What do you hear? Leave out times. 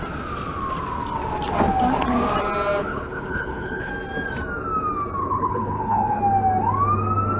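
Fire truck siren wailing.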